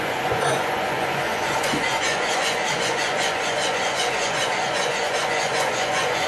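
Metal wire whisk stirring a creamy sauce in a frying pan, with a sharp clink about half a second in and then a run of quick light scraping strokes at about four a second, over a steady hiss.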